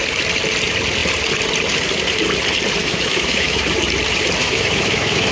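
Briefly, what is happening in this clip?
Small motorbikes passing on a dirt road, over a steady high hiss in the background.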